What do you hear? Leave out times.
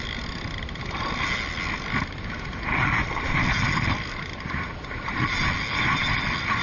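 Water lapping and splashing against the hull of a plastic fishing kayak, in uneven swells, with occasional knocks and rubbing from fishing gear being handled.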